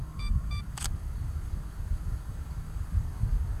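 Camera on a tripod beeping rapidly and evenly, the typical countdown of a 2-second self-timer, then the shutter clicks once about a second in. A low rumble of wind on the microphone runs underneath.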